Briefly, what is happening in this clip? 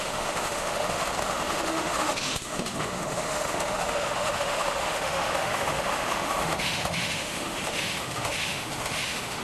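Battery-powered booster of a Hot Wheels Criss Cross Crash track set running, with die-cast cars rattling around the plastic figure-eight track.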